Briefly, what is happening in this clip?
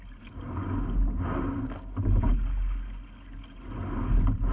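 Single racing scull being rowed.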